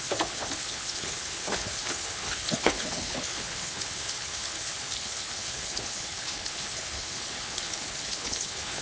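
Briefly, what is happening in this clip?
Shallot, garlic and chili for sa tế frying in hot oil in a pan: a steady sizzle with scattered clicks of a spatula stirring it.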